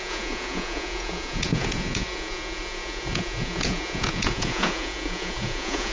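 Handling noise from a hand-held camcorder carried through a house: scattered sharp clicks and soft, irregular low thumps like footsteps, over a steady hiss with a faint hum.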